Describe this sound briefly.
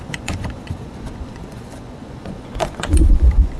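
Sharp metal clicks and taps from handling a pop rivet and the bimini's metal frame fitting as the rivet is pushed into a drilled hole in the pipe.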